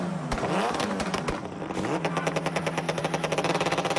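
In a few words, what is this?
motor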